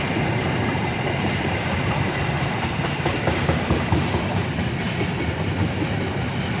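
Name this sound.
train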